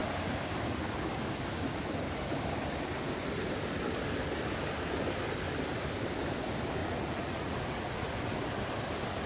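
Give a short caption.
Mountain stream pouring in small waterfalls over granite boulders: a steady rush of falling, splashing water.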